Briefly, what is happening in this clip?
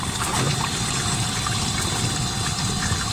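Whirlpool dishwasher running with its lower panel off: water rushing and trickling through the pump and wash system, steady throughout.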